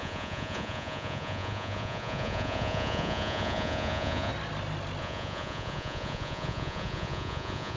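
Ford F-350 Super Duty's 7.3 L Power Stroke V8 turbodiesel running at low speed as the truck creeps along. About two seconds in it swells under a little throttle, with a rising whistle over it, and then settles back to a steady low run.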